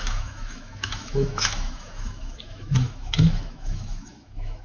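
A handful of scattered computer mouse clicks, made while choosing items from dropdown menus, over a steady low hum.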